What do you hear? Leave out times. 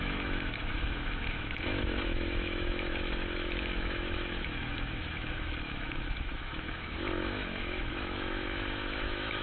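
Off-road motorcycle engine running under riding load, its pitch repeatedly climbing and falling, with a heavy low rumble of wind on the microphone.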